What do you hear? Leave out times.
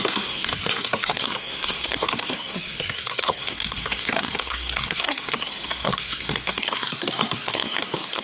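Rain falling, with drops striking a nearby surface as many irregular sharp ticks.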